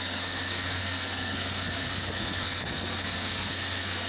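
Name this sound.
fire truck engine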